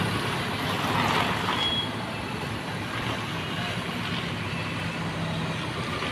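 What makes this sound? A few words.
car engine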